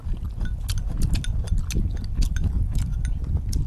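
Close-miked eating: chewing, with many small irregular clicks of mouths and chopsticks on bowls, over a steady low rumble.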